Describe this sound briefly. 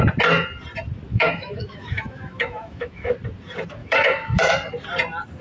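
Metal wrenches clicking and knocking against the fittings and air lines of a truck's air dryer as they are loosened by hand: irregular sharp ticks.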